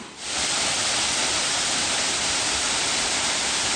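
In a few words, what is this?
waterfall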